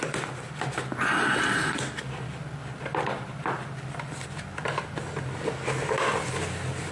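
Hard plastic parts of a Dyson DC37 vacuum cleaner being handled and fitted: faint scattered clicks and light knocks, with a brief rubbing scrape about one and a half seconds in.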